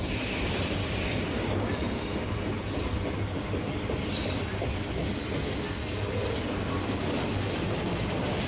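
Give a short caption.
Freight train of autorack cars rolling past at close range: a steady rumble of steel wheels on the rails, with faint high wheel squeals now and then.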